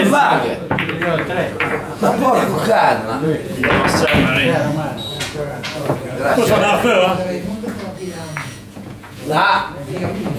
Viale Rimembranza, Sestri Levante GE, Italie - Bocette in fishermen house
Every day, retired fishermen go to the Fishermens House to play Bocette. The men throw billiard balls on the billiard table, while interpreting each other in a regional dialect. Tous les jours, les pêcheurs retraités se rendent à la Maison des pêcheurs pour jouer au bocette. Les hommes lancent des boules de billard sur le billard, tout en sinterpelant les uns les autres dans un dialecte régional.